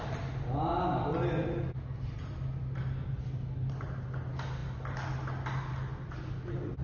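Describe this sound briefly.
Table tennis rally: the ball clicks back and forth off the paddles and the table many times in quick succession.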